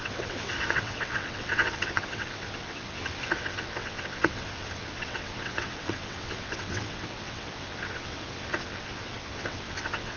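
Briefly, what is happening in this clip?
Feral pigeons pecking bread crumbs off a stone windowsill: faint, scattered taps and clicks of beaks on the sill, now and then in short quick runs, over a steady low hum.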